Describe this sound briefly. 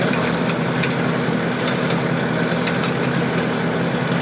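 Tractor engine running steadily at an even idle.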